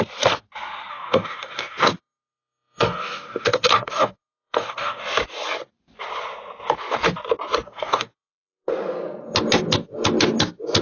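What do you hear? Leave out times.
Small neodymium magnet balls clicking sharply as they snap together and onto the model, with soft scraping and rolling between the clicks.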